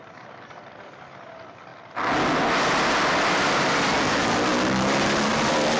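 Drag boats launching at full throttle: a sudden, very loud engine noise cuts in about two seconds in and holds, its pitch climbing slightly near the end. Before it, a low murmur from the grandstand crowd.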